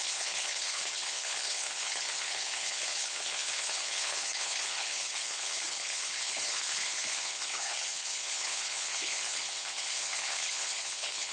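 Sliced onion and onion greens sizzling steadily in hot mustard oil in a frying pan, stirred with a spatula that now and then ticks against the pan.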